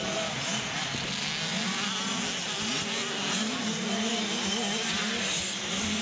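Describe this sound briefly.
Several 85cc two-stroke motocross bikes riding round a dirt track, their engines revving up and falling back in overlapping, wavering notes.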